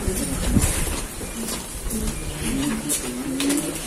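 A bird cooing softly, several short low calls in a row, over a faint low rumble.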